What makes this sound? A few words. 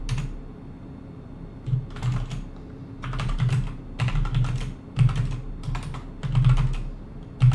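computer keyboard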